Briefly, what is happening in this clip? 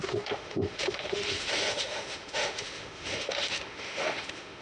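Hoof nippers cutting a Shire horse's hoof wall during a trim.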